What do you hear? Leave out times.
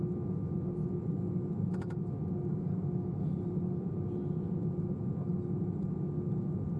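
Cabin noise inside an Airbus A320 taxiing after landing: a steady hum from the engines at taxi power.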